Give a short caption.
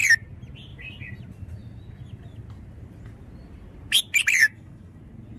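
Red-whiskered bulbul singing short, loud, whistled phrases that fall in pitch.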